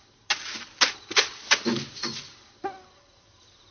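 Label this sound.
wire mesh fence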